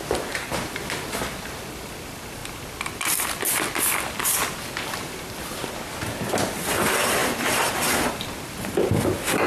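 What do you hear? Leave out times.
Microfiber cloth wiping and rubbing across the metal underside of a car hood in irregular strokes.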